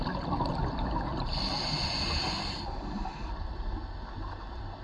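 Underwater sound of a scuba diver breathing through a regulator, heard through a camera housing: a steady low rumble of water and bubbles, with one hiss of inhalation about one and a half seconds in that lasts just over a second.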